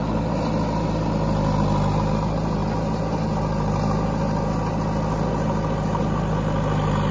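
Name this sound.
backhoe engine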